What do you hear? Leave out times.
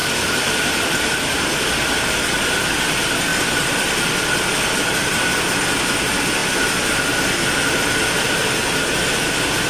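Steady, loud machinery noise of a ship's engine room with its diesel engines and auxiliary machinery running, carrying a constant high-pitched whine over dense mechanical noise.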